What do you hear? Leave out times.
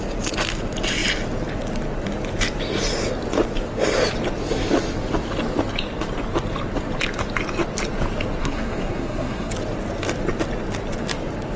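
Close-miked eating of whole soy-sauce marinated shrimp: biting and chewing through the shells, with many irregular wet clicks and crunches.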